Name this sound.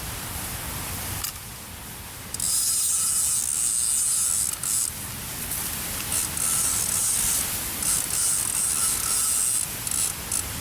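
fishing reel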